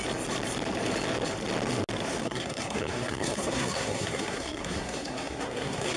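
Skoda Yeti's 1.8 TSI turbo four-cylinder engine running under way, mixed with a steady rumble of tyres on packed snow and ice, heard inside the cabin. The sound cuts out for an instant just past one and a half seconds in.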